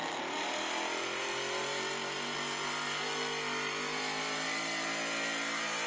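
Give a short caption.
A stock gasoline Ford pickup's engine running hard at high revs under full load while it pulls a weight-transfer sled.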